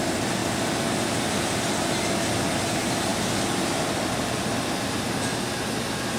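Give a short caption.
Steady running noise of a Kuraki KV-1000 three-axis vertical machining center while its table is jogged along the Y axis from the handheld pendant.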